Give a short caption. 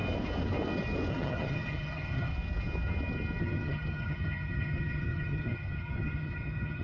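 Railroad grade-crossing bells ringing steadily over the rumble of a passing train.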